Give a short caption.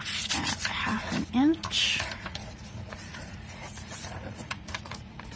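Kraft paper envelope being handled and slid on a cutting mat, with scattered sharp taps and scrapes from a scoring tool against a plastic scoring board.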